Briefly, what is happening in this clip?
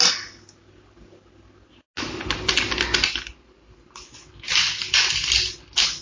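A spoon tapping and scraping against a bowl as spices are spooned onto raw chicken.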